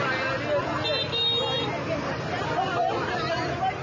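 Crowd of people talking over one another in the street. A motorbike horn toots once, high-pitched and under a second long, about a second in.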